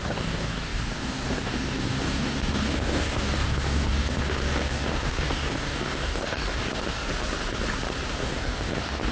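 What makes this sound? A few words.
rain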